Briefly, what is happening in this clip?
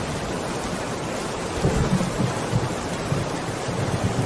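Steady heavy rain hiss in a thunderstorm. Low rumbles of thunder swell up several times.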